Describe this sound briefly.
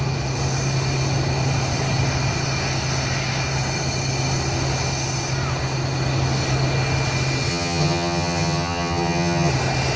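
Fighter jets' turbofan engines running at idle: a steady high-pitched whine over a low hum.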